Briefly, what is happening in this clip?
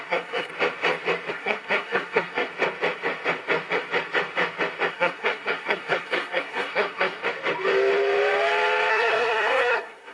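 Steam locomotive working hard uphill.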